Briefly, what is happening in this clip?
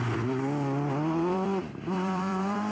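Small hatchback rally cars passing one after another at full attack: the engines rev hard, the pitch climbing through the gears, dropping sharply on braking and climbing again out of the corners. Tyres squeal in places.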